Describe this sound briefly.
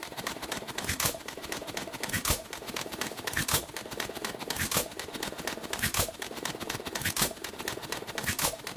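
Single-cylinder hopper-cooled antique stationary gas engine (a "one-lunger") running.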